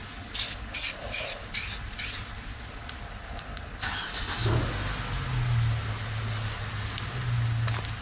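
Five short, sharp hisses of air about half a second in, like quick trigger pulls on an air line. A little later a motor starts up and runs with a steady low hum that is the loudest sound here.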